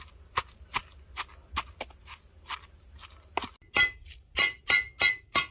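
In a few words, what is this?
mortar and pestle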